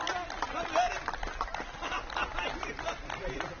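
Players calling out to each other during a youth football match, with many short taps and knocks scattered throughout.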